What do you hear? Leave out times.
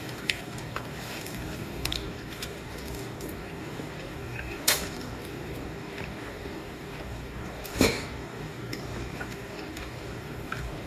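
Close-up chewing and crunching of crispy glutinous-rice fried pork (chapssal tangsuyuk).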